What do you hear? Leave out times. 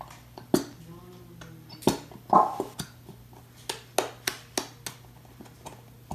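A plastic Elmer's School Glue bottle being squeezed and slapped upside down to empty it into a bowl: irregular sharp clicks and pops.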